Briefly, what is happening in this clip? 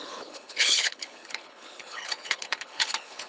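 Steel tubing and a chop saw's screw vise being handled.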